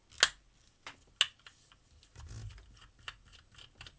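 Small screwdriver clicking on the screws of an LED bulb's LED board as they are worked loose: two sharp clicks about half a second and one and a half seconds in, lighter ticks between, and a dull handling bump midway.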